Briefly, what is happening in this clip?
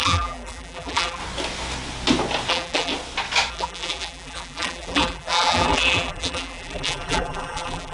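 Interior doors being handled: latches and knobs clicking, a door and a louvered bifold closet door opening and closing, with knocks and rustling as someone moves about the room.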